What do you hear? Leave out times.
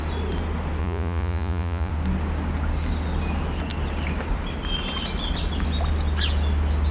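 Small garden birds chirping and singing in short scattered calls and trills.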